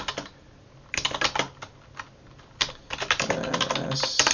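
Typing on a computer keyboard: several bursts of rapid key clicks with short pauses between them.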